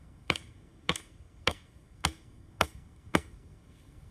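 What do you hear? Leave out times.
Hatchet chopping a wooden stick.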